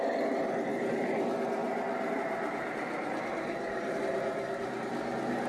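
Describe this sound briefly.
Diesel engine sound from the ESU sound decoder in a gauge 1 Märklin model of an SNCB Nohab locomotive, played through the model's small onboard speaker while the train runs.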